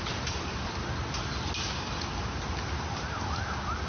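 A steady low outdoor rumble, with footsteps crackling on wood-chip mulch and a faint siren wailing up and down in the distance, clearest near the end.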